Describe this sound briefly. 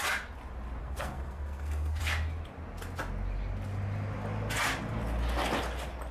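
Steel plastering trowel scraping and tapping against fresh mortar on a brick wall.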